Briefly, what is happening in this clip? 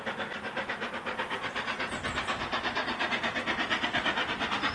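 Steam train running with a fast rhythmic beat, growing steadily louder.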